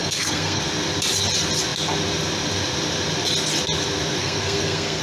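A spatula stirring a thick curry of boiled beans and potato chunks in a metal pan, with a few irregular scrapes and clinks against the pan.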